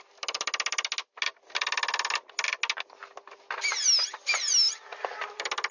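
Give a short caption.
Sped-up, chopped sound of a hand-held power tool working the wooden hull's top edge: short broken runs of high squealing sound that start and stop abruptly, the pitch sweeping up and down.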